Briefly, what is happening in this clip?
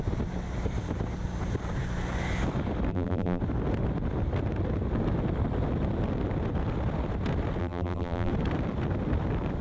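Outboard motor running steadily as an aluminium fishing boat cruises, with wind buffeting the microphone and water rushing along the hull.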